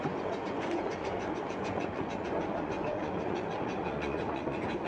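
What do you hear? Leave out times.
Narrow-gauge railway train running along the track: a steady, unbroken rumble of wheels on rails.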